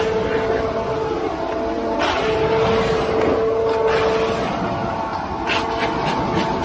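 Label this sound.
concrete conveyor truck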